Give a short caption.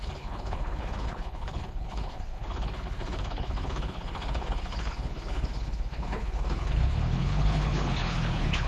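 Jeep Wrangler YJ's engine running at low speed as the Jeep creeps down a steep two-foot sandy drop into a wash, over a steady low rumble.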